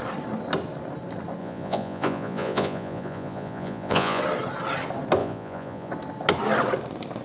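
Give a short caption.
A pot simmering on a gas stove, with scattered sharp clinks and knocks of a metal lid and a wooden spoon against a stainless steel pot.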